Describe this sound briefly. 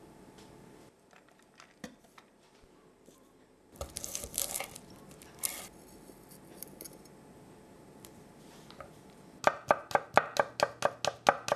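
Chef's knife chopping on a wooden cutting board.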